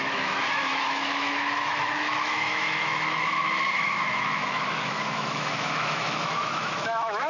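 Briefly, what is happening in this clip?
A pack of front-wheel-drive compact race cars running at high revs on a paved oval, the engine note swelling and fading as they pass.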